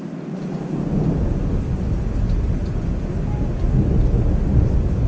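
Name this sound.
thunder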